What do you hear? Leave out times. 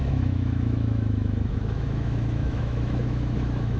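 Arctic Cat Alterra 450 ATV's single-cylinder engine running as the quad rides a rough dirt trail.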